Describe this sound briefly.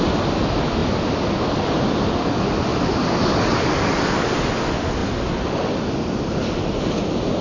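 Ocean surf breaking and washing up a sandy beach in a steady, loud rush, with wind buffeting the microphone.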